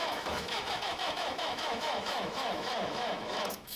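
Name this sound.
starter motor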